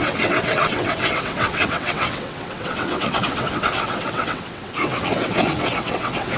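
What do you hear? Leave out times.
Colored pencil shading on paper.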